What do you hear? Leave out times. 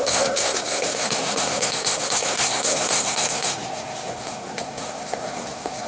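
Pen scratching quick hatching strokes on sketchbook paper, in two fast runs of strokes with a short break between.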